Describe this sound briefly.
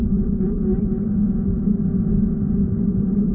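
A vehicle on the move: a steady engine or motor hum over a low rumble.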